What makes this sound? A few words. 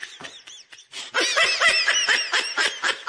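laughter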